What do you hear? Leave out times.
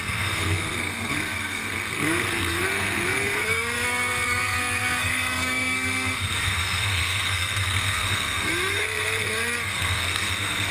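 Racing quad bike's engine heard from onboard at race pace: it climbs in pitch through the gears, holds high revs on the straights, and drops off sharply going into corners, several times over. A steady rush of wind noise runs underneath.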